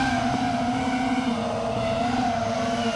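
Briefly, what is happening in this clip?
Five-inch FPV quadcopter's four RCinPower Smoox 2306.5 2580kv brushless motors spinning Gemfan 5.1-inch props, whining as the quad carves around.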